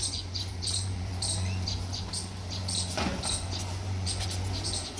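Short high chirps repeating every fraction of a second over a steady low hum, with one sharp knock about three seconds in.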